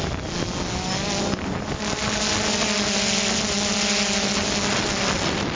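DJI Phantom quadcopter's motors and propellers buzzing steadily in flight, a hum with overtones under a broad rush of wind on the microphone.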